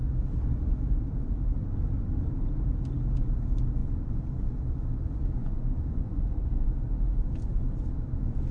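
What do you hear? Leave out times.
Car driving on city streets: a steady low rumble of road and engine noise.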